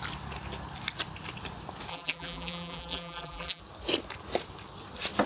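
Close-up chewing of a mouthful of spicy pork offal, with short sharp crunches and wet clicks of the mouth scattered irregularly, soft cartilage crunching between the teeth.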